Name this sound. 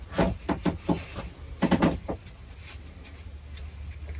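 painting tools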